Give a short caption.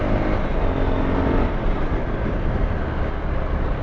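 Motorcycle engine running under way, its note climbing slowly as the bike gathers speed.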